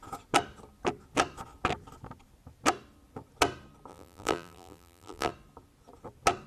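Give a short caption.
Loose anti-roll bar (sway bar) drop link knocking as the bar is rocked by hand.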